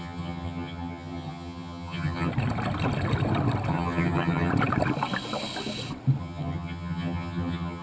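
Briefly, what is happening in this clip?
Scuba diver breathing through a regulator, heard through an underwater camera housing: a rush of exhaled bubbles.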